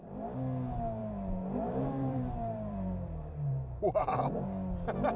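Ford Shelby GT350's 5.2-litre flat-plane-crank V8 starting at the press of the start button: it catches almost at once and runs at raised revs that rise and fall once about one and a half seconds in, then slowly ease down. A few short, sharp, louder sounds come over it after about four seconds.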